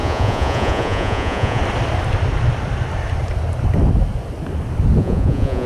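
Surf washing up the beach in a steady rush, with wind buffeting the microphone in a heavy low rumble; the rush eases briefly a little past the middle.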